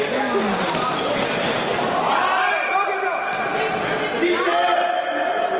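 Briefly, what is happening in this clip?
Shouting voices echoing in a large sports hall during a futsal game.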